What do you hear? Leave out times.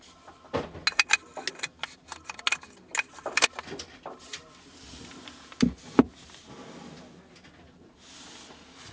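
A Canon RF35mm F1.8 Macro IS STM lens handled in gloved hands: a run of sharp plastic clicks and taps as its rear lens cap is twisted on.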